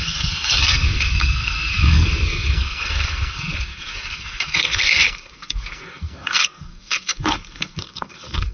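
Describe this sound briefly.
Handheld power saw cutting stone.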